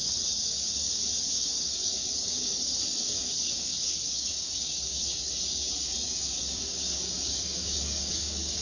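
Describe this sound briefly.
A chorus of cicadas singing.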